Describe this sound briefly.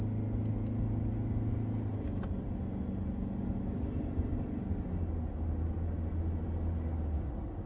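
A car's engine and road noise heard from inside the cabin while driving.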